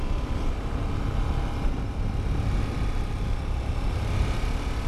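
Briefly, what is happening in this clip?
Wind rush and buffeting on a bike-mounted camera at road speed, with the KTM 1290 Super Adventure S V-twin engine running underneath, its pitch rising and falling with the throttle.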